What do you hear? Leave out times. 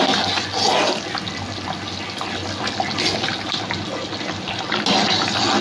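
Thin chicken curry gravy simmering and bubbling in a pan, with a ladle stirring through it and a few soft clinks against the pan.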